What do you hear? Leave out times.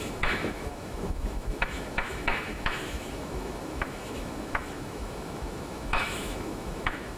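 Chalk tapping and scratching on a chalkboard as matrix entries are written out: faint, irregular sharp taps in small clusters, with light scratchy strokes between them.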